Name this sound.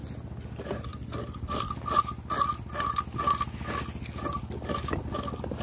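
metal detector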